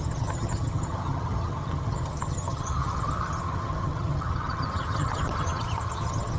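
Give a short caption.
Rabbits eating seeds from a metal feeder.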